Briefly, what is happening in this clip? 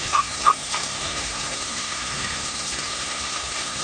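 Splash-pad water pouring off a play chute and spout and splattering onto wet pavement, a steady rush.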